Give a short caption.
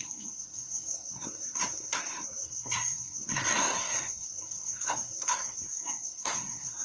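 Insect chirping steadily in a high, rapidly pulsing trill, with scattered clicks and scrapes of a metal spoon pressing blended lemon pulp through a metal mesh sieve.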